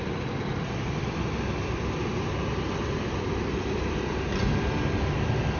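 New Holland combine harvester running steadily under load while cutting and threshing wheat, a continuous heavy machine noise with a brief click about four and a half seconds in.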